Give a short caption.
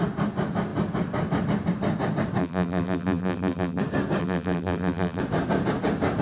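Narrow-gauge steam locomotive running toward and past at close range, its exhaust beat rapid and steady.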